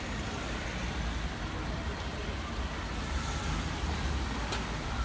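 Steady hiss of hand-held fire extinguishers being sprayed onto a burning car, over a low rumble, with a single sharp click near the end.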